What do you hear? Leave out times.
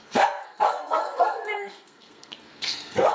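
A dog barking and yelping, a few short barks at a time.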